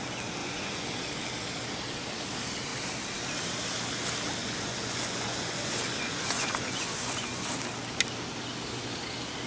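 Outdoor background: a steady low hum with faint bird chirps and a few sharp clicks, two close together about two thirds of the way in and one a little later.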